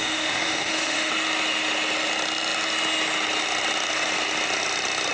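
Electric hand mixer running steadily, its twin beaters whirring through instant coffee, sugar and hot water as they whip it to a thick, creamy foam in a ceramic bowl. Near the end the motor's hum drops in pitch as it is switched off and slows.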